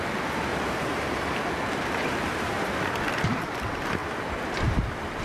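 Heavy rain pouring steadily onto bush, a dense even hiss. Two short low thumps of wind on the microphone come about three and four and a half seconds in.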